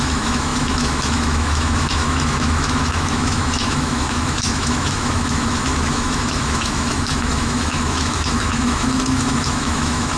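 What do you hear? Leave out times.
Saucepan of oats and flax seeds simmering toward the boil, with scattered small pops and bubbling clicks over a steady faint hiss.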